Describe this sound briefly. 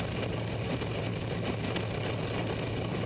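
Sprint car engines running steadily at low revs, an even drone that neither rises nor falls, heard from inside the open cockpit with the car alongside close by.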